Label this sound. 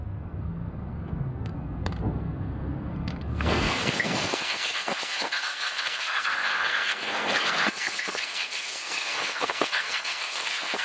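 air spray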